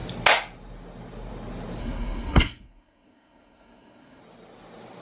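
Two sharp finger snaps about two seconds apart, over faint room noise.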